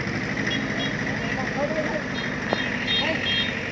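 Small farm tractor's engine running with a steady, rapid chugging as it pulls a trailer loaded with people.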